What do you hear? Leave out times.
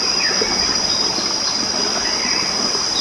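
Shallow forest stream running and trickling over rocks.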